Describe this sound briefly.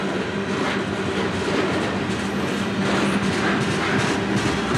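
Grain train covered hopper cars rolling past on steel rails.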